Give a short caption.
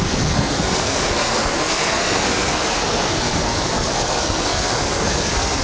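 Heavy storm surf breaking continuously, a steady loud wash of waves and whitecaps.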